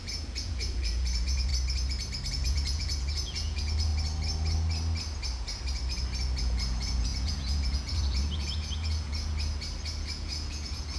Soundscapes > Nature
250515 21h17 Albi - Parc Pratgraussals lac - West
Subject : Recording a park in Albi called PratGraussal, which has a lake. Date YMD : 2025 05 15 (Thursday) 21h17 Location : Albi 81000 Occitanie France. Hardware : Tascam FR-AV2, Rode NT5 in a ORTF configuration with WS8 windshields. Weather : Processing : Trimmed and Normalized in Audacity. Probably some fade in/out.
2025, 81000, Albi, birds, Field-Recording, FR-AV2, Graussals, May, NT5, Orat, ORTF, Park, Prat-Graussals, Rode, Tascam, thursday